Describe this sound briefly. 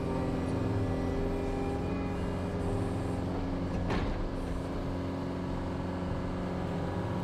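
John Deere 333G compact track loader's diesel engine running steadily while working.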